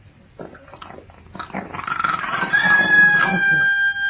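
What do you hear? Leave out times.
Dog growling while guarding food from a puppy.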